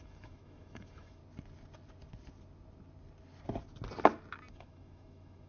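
Trading cards being handled and flipped through by hand: faint rustling and sliding of card stock, with a short, louder card sound about four seconds in.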